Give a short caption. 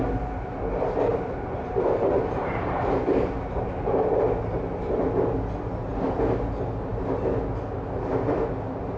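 Nagano Electric Railway 2100 series 'Snow Monkey' electric train (the former JR 253 series) running, heard from inside the passenger car: a steady rumble with the wheels clacking over rail joints again and again.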